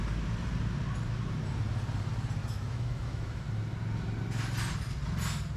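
Barber's scissors trimming a beard, with a few short, crisp snips about four and a half seconds in, over a steady low background rumble.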